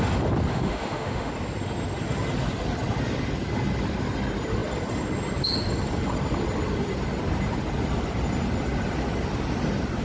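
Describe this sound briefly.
Steady hum of city traffic.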